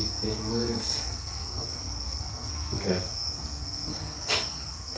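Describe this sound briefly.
A steady high-pitched trill like a cricket's, with a few faint clicks and knocks.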